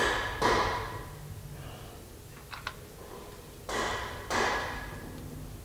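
A few sharp metal knocks with short ringing tails, two close together near the start and two more around three and a half to four and a half seconds in, as hands work at the truck's clutch housing from the pit below.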